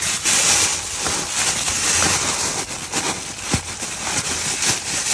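Plastic grocery bags crinkling and rustling as they are pushed by hand into a battery compartment, with a few sharper ticks, over the steady rush of a camper furnace running.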